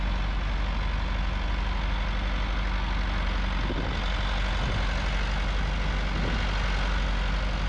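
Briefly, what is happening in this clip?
International Harvester 685's 3.9-litre four-cylinder diesel engine running steadily under load, pulling a two-furrow mounted plough through the soil.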